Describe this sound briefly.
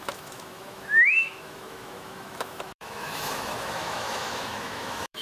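Whistling.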